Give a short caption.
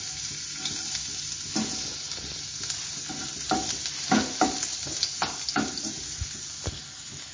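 Chopped garlic sizzling in hot oil in a non-stick wok.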